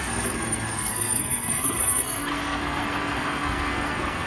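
Garbage truck engine running steadily, a continuous heavy-vehicle noise with a faint held hum.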